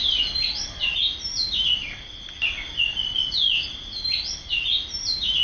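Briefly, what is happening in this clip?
Birds calling in quick runs of short, high, falling chirps over a steady high-pitched insect drone.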